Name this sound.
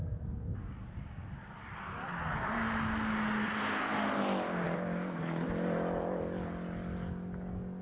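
rally car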